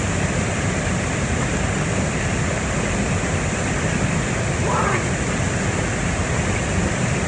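Small rocky brook running over stones: a steady rush of water, with one short pitched sound about four and a half seconds in.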